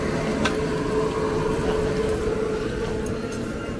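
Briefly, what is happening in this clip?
A steady mechanical running noise: a low rumble with a constant hum and a few faint clicks over it.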